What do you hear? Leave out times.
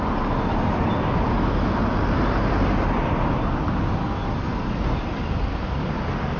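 Road traffic at a street intersection.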